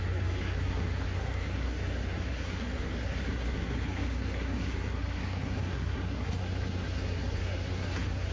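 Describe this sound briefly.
Bobcat 753 skid steer's engine idling steadily.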